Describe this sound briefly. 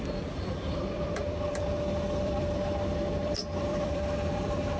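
Steady hum of a Boeing 737 cockpit's air-conditioning and equipment-cooling fans, with a faint steady tone.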